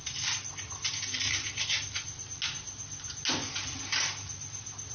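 A gas stove burner being lit: a series of sharp clicks, irregularly spaced, the two loudest a little after three and a half seconds and near four seconds. A faint steady high whine runs behind them.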